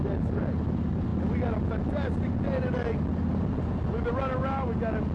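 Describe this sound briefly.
Motorcycle engine running steadily while riding, with wind rushing over the microphone.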